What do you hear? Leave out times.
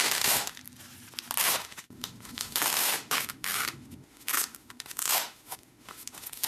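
Black plastic wrapping crinkling and tearing as hands pull at a tightly taped parcel, in uneven scrunches with short pauses between.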